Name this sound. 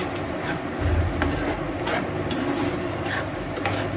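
stirring spoon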